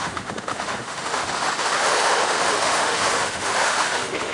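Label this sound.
skis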